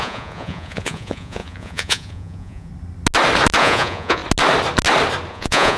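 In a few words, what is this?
pistol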